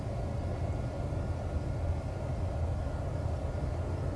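Steady low rumble of jet aircraft engines with a faint steady whine.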